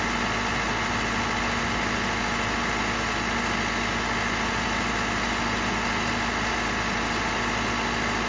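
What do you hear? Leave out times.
The four-cylinder diesel engine of a 2006 Case 590 Super M backhoe running at idle.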